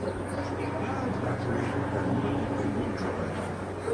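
Indistinct, muffled voices over a steady low hum.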